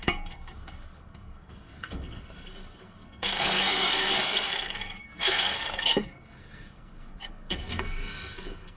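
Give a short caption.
Steel exhaust tubing clanking and knocking as it is handled and fitted into place, in many irregular knocks and clinks.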